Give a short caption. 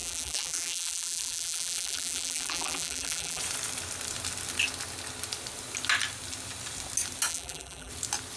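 Onion paste and eggs frying in hot oil in a metal kadai.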